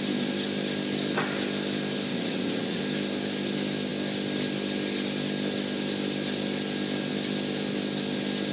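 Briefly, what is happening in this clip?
Night bush ambience: insects chirping steadily in fast high-pitched pulses over a steady low hum.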